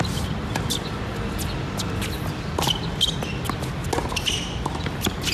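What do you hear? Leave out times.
Scattered sharp knocks and taps with several short high squeaks, over a steady low background rumble.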